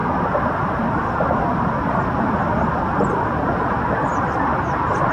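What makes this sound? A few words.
bird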